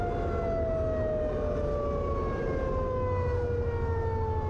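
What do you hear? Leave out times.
Fire truck's siren heard from inside the cab.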